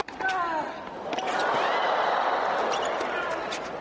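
Tennis ball struck by rackets during a rally: a sharp hit near the start and a few more near the end. In between, the crowd's noise swells and fades as the point builds.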